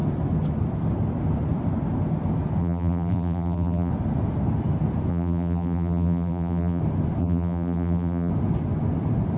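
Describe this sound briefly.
Steady cabin noise of an Airbus A350-900 airliner in flight: an even, unbroken low rumble, with a few faint clicks.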